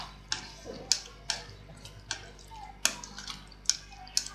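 Black plastic slotted spatula stirring raw chicken livers in lemon juice and salt in a bowl: wet squelching, with a sharp click of the spatula against the bowl about two to three times a second.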